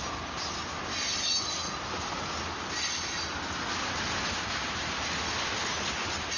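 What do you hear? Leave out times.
Freight train of tank cars rolling past close by: a steady rumble of steel wheels on the rails.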